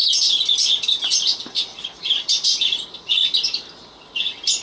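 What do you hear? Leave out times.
Recorded birdsong played back on a smartphone: many quick, high chirps and tweets in rapid runs, with only brief gaps.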